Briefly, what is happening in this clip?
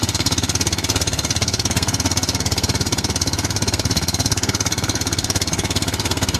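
Boat engines running steadily under way, loud with a rapid pulsing beat.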